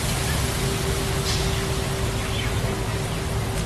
Huandao N. Rd., Jinning Township - Birds singing
Traffic Sound, Birds singing, Aircraft flying through
Zoom H2n MS +XY
金門縣 (Kinmen), 福建省, Mainland - Taiwan Border, 3 November 2014